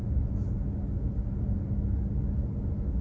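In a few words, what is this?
ship engine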